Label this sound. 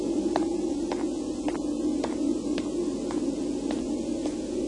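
hum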